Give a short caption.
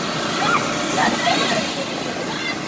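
Children shouting and calling out in short high-pitched bursts while playing in an inflatable bounce course, over a steady hum from the inflatable's air blower.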